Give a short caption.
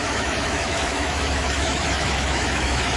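Floodwater rushing steadily through a street, with car engines running low underneath as vehicles drive through the water.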